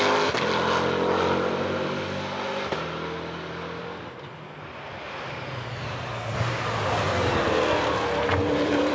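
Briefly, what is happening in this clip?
SCG 004C race car's 6.2-litre V8 engine running hard, its pitch climbing and falling repeatedly.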